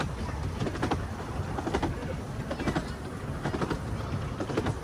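Narrow-gauge railway carriage running along the track: a steady rumble with the wheels clicking over the rail joints, the clicks coming in pairs about once a second.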